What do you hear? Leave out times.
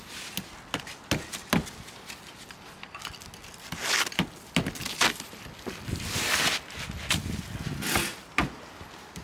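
Roofing hammer driving nails into asphalt shingles: an irregular run of sharp strikes, with a few short bursts of noise in between.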